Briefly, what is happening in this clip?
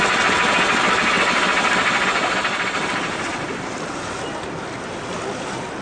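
Steady hiss from the steam yacht Gondola under way, with a faint steady tone and a few sharp ticks.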